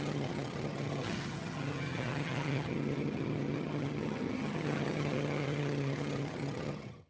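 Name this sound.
ATV engine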